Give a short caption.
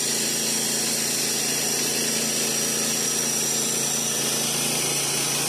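Woodland Mills HM122 portable bandsaw mill sawing through a sycamore log: its 7 hp engine runs steadily under load, with a steady high whine over the engine note.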